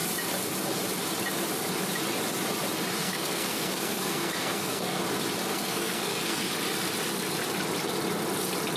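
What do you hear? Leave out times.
Metal ladle clinking and scraping in a steel wok over the steady rush of a high-flame gas burner.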